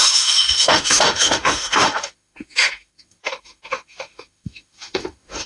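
Mango pieces scraped and dropped from a glass bowl into a stainless-steel mixer-grinder jar: a rustling scrape with a quick run of clinks and knocks over the first two seconds, then scattered light taps and clicks as the jar and its lid are handled.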